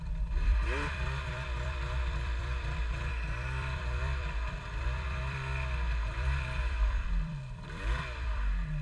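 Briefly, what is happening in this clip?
Snowmobile engine revving up and down repeatedly as the sled is ridden through deep powder.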